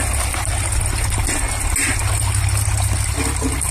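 Water trickling steadily over a low steady rumble, with a brief click about one and a half seconds in.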